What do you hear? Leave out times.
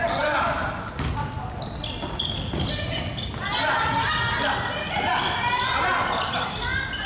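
Live basketball game sound in a gymnasium: a basketball bouncing on the wooden court amid players' and bench shouts and calls.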